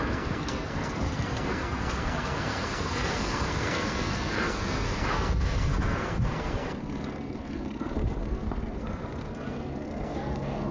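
Wind rushing over an action camera's microphone on a road bike climbing a mountain road, with a few low buffets a little past halfway. The rushing drops abruptly about six and a half seconds in.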